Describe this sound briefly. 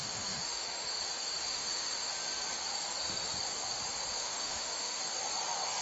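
Steady, high-pitched chorus of insects with a fine, even pulsing.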